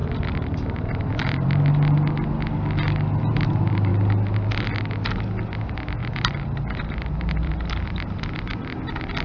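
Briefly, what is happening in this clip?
A small wheeled vehicle carrying the camera rolls along a paved sidewalk, rattling and clicking sharply many times over the pavement, over a low rumble of street traffic that swells and fades.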